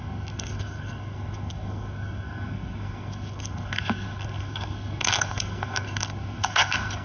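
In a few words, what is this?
slime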